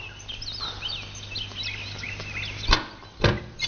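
Small birds chirping in many short, high, quickly rising and falling calls over a low steady hum. About three seconds in there is a sharp knock, the loudest sound, followed by two lighter clicks.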